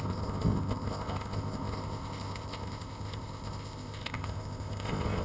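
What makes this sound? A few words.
wind noise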